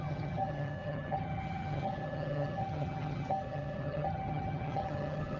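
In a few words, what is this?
level crossing alarm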